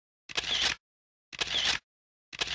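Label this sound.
camera shutter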